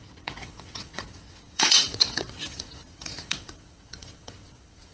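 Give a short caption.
Cardboard trading-card deck box being opened by hand.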